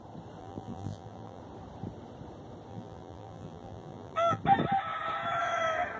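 Rooster crowing: a short note, then one long, slightly falling crow near the end, over faint outdoor background.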